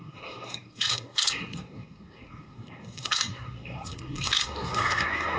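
Stripe-throated bulbul in a cage giving four short, harsh calls: two in quick succession about half a second in, then two more a second apart. A fainter call trails off near the end.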